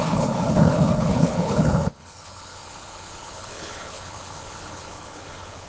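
Axe body spray aerosol burning as it is sprayed into a flame: a click, then a loud rushing whoosh for about two seconds that cuts off suddenly. A quieter, steady hiss of flame follows.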